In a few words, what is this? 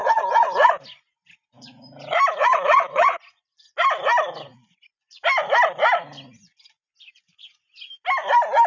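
dog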